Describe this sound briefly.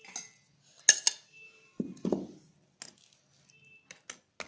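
A steel spoon clinking and scraping against a shallow pan while spreading a milk and khoya mixture over soaked bread slices: scattered sharp clinks, some ringing briefly.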